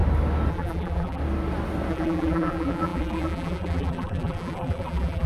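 Steady low rumble of background noise, with a faint steady hum.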